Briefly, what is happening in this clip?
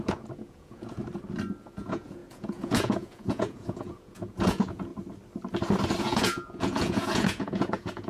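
Handling noise as a hand-held camera is moved about: irregular clicks, knocks and bursts of rustling, over a faint steady hum.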